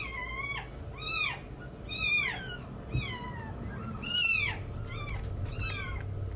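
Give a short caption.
Newborn kitten mewing over and over while being bottle-fed.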